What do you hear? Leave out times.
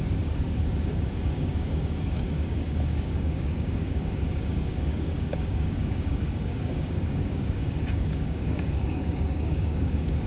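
Steady low rumble inside the cabin of a Boeing 777-300ER taxiing, its GE90 engines at low thrust, with a faint steady whine above the rumble.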